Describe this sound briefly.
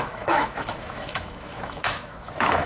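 Irregular knocks, taps and light clatter of a faux wood blind's headrail and slats being handled.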